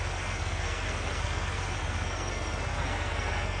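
Heavy diesel engine idling steadily, a low, even, finely pulsing idle.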